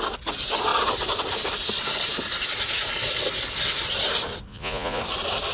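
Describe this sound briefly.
Water spraying hard from a garden hose spray nozzle, washing down the fins of a heat pump's outdoor condenser coil: a steady hiss and splash that stops briefly several times and starts again.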